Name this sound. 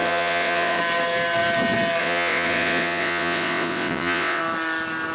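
model airplane engine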